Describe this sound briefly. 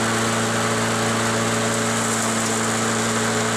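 Briggs & Stratton Classic single-cylinder push-mower engine pull-started after a carburetor repair.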